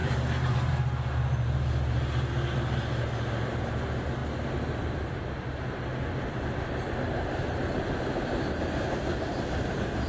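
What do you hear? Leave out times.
HO-scale model train running on the layout track.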